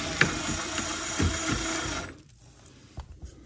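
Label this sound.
small motor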